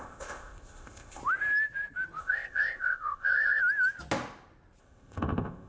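A person whistling a short tune of a few notes for about two and a half seconds, ending in a quick warble. A sharp knock follows, then a brief scuffing clatter from the outhouse door being handled.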